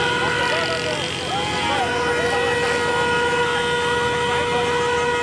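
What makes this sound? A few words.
vehicle horn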